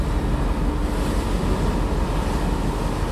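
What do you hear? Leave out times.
Passenger ferry underway: a steady low engine rumble with a constant hum, under the rush of sea water and wind along the ship.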